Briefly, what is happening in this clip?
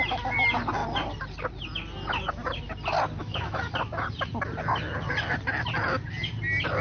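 A mixed flock of free-range chickens clucking and calling as they feed.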